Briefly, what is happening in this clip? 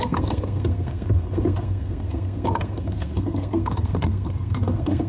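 Irregular light clicks, taps and rattles of hands working at a 2013 Hyundai Elantra's accelerator pedal assembly mounting, over a steady low hum.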